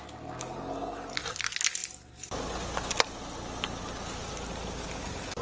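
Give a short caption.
Car tyres rolling over and crushing small objects one after another: plastic-wrapped ice pops and plastic toys cracking, crunching and popping.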